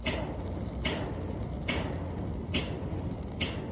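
Electric welding arc crackling steadily on steel, with five sharper surges a little under a second apart.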